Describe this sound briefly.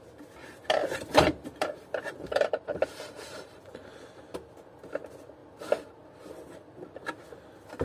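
Hard plastic shell parts of a Taurus vacuum cleaner clattering and knocking as they are lifted, turned and set down on a metal workbench.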